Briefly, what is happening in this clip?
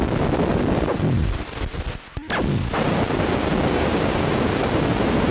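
Wind buffeting the microphone.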